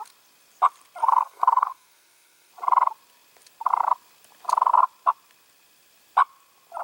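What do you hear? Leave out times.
Hunter's turkey call sounding a long run of loud, short hen-turkey yelps in uneven groups.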